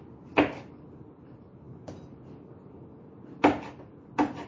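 Kitchen knife knocking on a white plastic cutting board while slicing chili peppers lengthwise: about six short, sharp knocks at uneven intervals, one of them faint.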